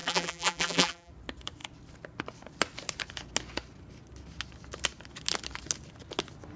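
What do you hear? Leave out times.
Plastic bag of in-shell peanuts crinkling and crackling in spells as an African grey parrot bites and tugs at it with her beak, tearing at the plastic.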